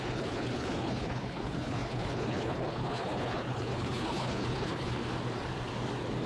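Turbulent water boiling up from a hydroelectric dam's running turbine outflow: a steady rushing noise with a low, even hum underneath.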